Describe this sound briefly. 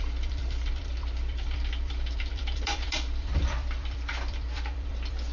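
Yonggari chicken nuggets being re-fried in oil in a pan.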